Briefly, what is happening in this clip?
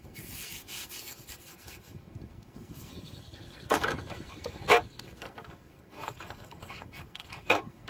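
Strong wind buffeting the microphone.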